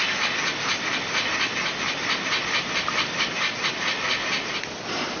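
Cheap watercolour brush scrubbing paint across thin printer paper: a faint, scratchy rasp of bristles on paper that stops about four and a half seconds in.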